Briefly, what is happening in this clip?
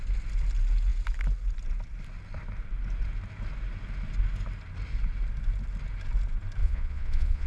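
Helmet-mounted action camera on a mountain bike running fast down a wet dirt trail: wind buffeting the microphone in an uneven low rumble, with tyre and trail noise and rattles over bumps.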